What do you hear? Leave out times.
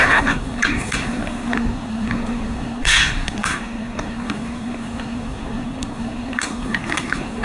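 Scattered plastic clicks and light rustles from a long-nose refillable gas lighter being handled and set down.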